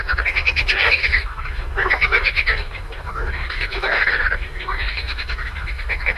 Entrelacs, France - La mare aux grenouilles.
Dans la forêt domaniale de la Deysse près d'Albens, les grenouilles en folie. Enregistreur Teac Tascam DAP1, extrait d'un CDR gravé en 2003.
France métropolitaine, France, 3 April 2003, 10:30